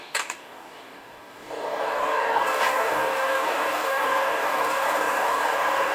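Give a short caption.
A few soft handling clicks.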